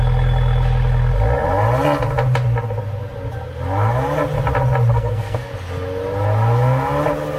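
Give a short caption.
Ford Bronco's 2.3L EcoBoost turbocharged four-cylinder through a Ford Performance exhaust, revved while parked.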